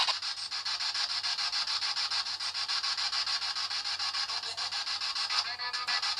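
Ghost box (spirit box) radio sweeping through stations: static chopped into a rapid, even pulsing. About five and a half seconds in, a brief snatch of sound comes through that is taken for the word "higher".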